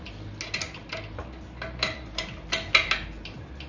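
Hand wrench giving the bolts of a steel pellet-stove burn pot a final tightening: a string of irregular metallic clicks and ticks, a few a second.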